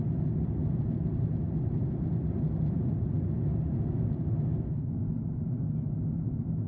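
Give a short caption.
Steady airliner cabin noise inside a Lufthansa Airbus A340-300 in flight: an even low rumble of engines and rushing air. The hiss above it thins and returns abruptly a few times.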